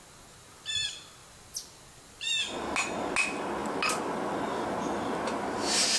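Two short bird chirps over a quiet background, then a steady rushing noise with three sharp, ringing metal strikes of a hammer on steel. A loud hiss swells near the end.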